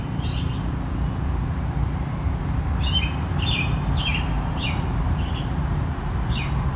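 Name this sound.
bird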